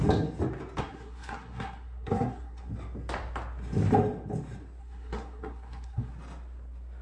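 A string of knocks and wooden bumps as an acoustic guitar is picked up and a man settles onto a kitchen stool, over a steady low hum. The knocks stop about six seconds in.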